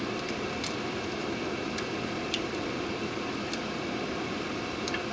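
Scattered light metallic clicks and ticks as film is threaded through the head of a reel-to-reel film projector, the sharpest click coming near the end, over a steady fan hum.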